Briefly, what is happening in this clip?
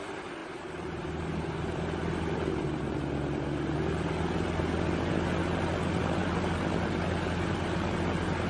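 Rotax 912S flat-four aircraft engine running steadily on the ground, propeller turning.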